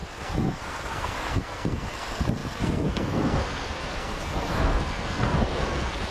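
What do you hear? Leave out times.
Wind buffeting the microphone in uneven gusts, over the rush of fast-flowing floodwater.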